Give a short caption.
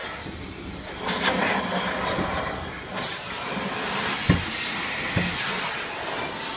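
High-pressure car-wash spray hissing against the car's body and windshield, heard from inside the cabin, swelling and easing as the jet moves.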